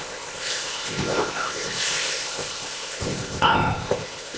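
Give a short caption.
Raw meat sizzling as it starts to fry in a tomato-onion masala in an aluminium pot, with a steel ladle stirring and now and then clicking and scraping against the pot's side.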